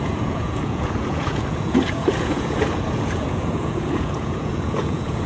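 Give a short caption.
Cruise ship Nippon Maru passing offshore: a steady rumble of water wash and engine, with wind noise on the microphone.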